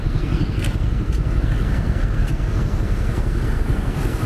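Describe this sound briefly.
City street traffic: motorcycle and car engines running close by, a steady, loud low rumble with no pause.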